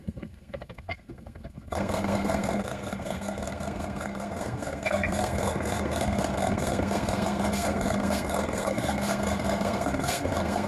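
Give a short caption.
An electric power tool's motor running steadily in two long stretches.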